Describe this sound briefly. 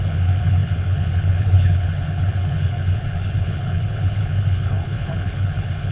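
Steady cockpit noise of an Airbus A321 in flight on approach.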